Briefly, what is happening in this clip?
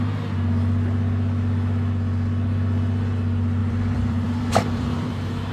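Heavy quarry machine's engine running steadily.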